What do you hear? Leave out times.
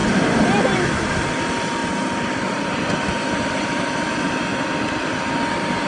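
Electric blower of an inflatable bounce house running with a steady whir and a thin, even whine.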